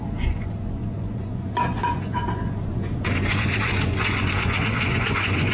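Two light clinks about one and a half seconds in, then a dry, rapid rattle for the last three seconds as dried parsley flakes are shaken from a spice jar over a fried egg.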